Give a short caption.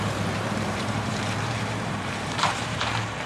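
Fire department SUV driving past at low speed.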